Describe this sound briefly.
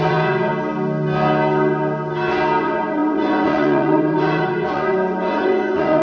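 Several church bells ringing together in a full peal, their strikes overlapping in a continuous, uneven clang over the steady hum of the deeper bells.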